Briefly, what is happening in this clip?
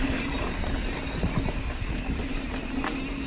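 Mountain bike riding fast down a dirt singletrack: tyre noise on dirt and leaves, wind on the microphone, and repeated knocks and rattles as the bike hits bumps. A steady hum runs underneath and breaks off a few times.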